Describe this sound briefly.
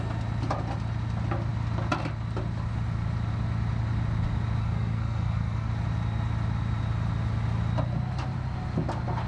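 Diesel engine of a heavy earthmoving machine running steadily, with scattered sharp knocks and clanks over it.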